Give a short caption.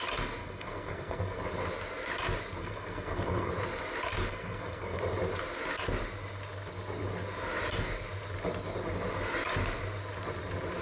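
Handheld electric mixer running steadily as it works a stiff dough, with sharp knocks as it strikes the stainless steel bowl.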